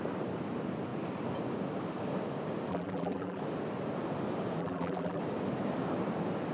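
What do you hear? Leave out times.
Ocean surf washing onto a beach: a continuous rush of small waves that swells and eases gently, with no single wave standing out.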